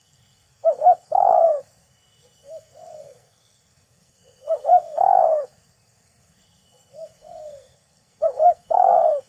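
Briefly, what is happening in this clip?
Spotted doves cooing.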